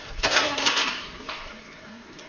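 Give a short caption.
Metal coins clinking and clattering in a coin pusher machine as coins drop and are pushed over the shelf edge.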